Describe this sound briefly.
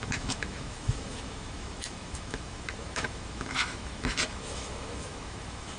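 Small scissors trimming the wool fur of a needle-felted cat doll's face.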